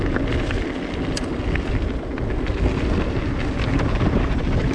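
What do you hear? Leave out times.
Wind rumbling over the GoPro's microphone as a mountain bike rides a dirt singletrack, with tyre noise and scattered short clicks and rattles from the bike over the rough trail.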